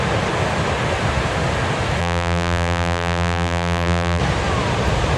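Ocean surf breaking and washing up the beach, a steady rush of water, with wind buffeting the microphone as a low fluttering rumble.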